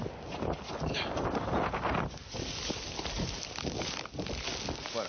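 Glacier avalanche of snow and ice heard through a phone's microphone: a low rumble with wind buffeting the mic. About two seconds in it turns into a loud, even hiss as the powder cloud engulfs the phone.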